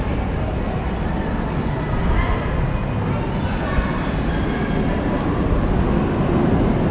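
Busy pedestrian walkway ambience: a steady low rumble with indistinct voices of people passing by.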